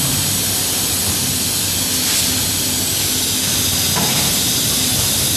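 Steady hiss and low hum of running workshop machinery, with two faint clicks partway through.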